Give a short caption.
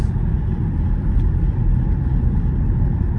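Mercedes-AMG GLE 53 with its 3.0-litre turbocharged inline-six driving in sport mode at an even pace: a steady low rumble of engine and road noise heard from inside the cabin.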